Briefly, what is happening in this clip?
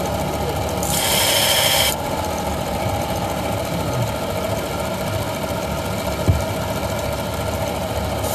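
Belt knife sharpener's motor running steadily, with spells of a knife edge being ground on the abrasive belt heard as a loud hiss.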